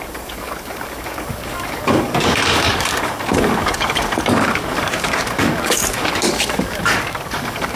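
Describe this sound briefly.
Scattered knocks and footfalls on wooden boards.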